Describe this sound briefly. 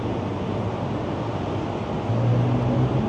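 Downtown street traffic: a steady hum of passing and idling vehicles.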